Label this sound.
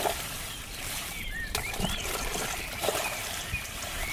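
water splashing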